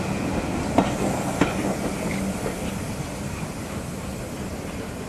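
Coaches of a steam-hauled train rolling past, a steady rumble with a few sharp clicks as the wheels run over rail joints.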